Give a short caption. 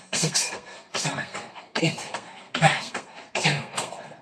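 A man's heavy, rhythmic breathing while exercising.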